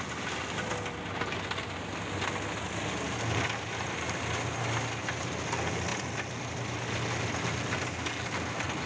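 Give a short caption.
John Deere tractor running a rear-mounted flail shredder that is chewing through piles of olive pruning branches: a steady, loud mechanical din of engine and shredding wood.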